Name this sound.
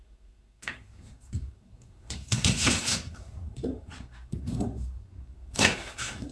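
handling noise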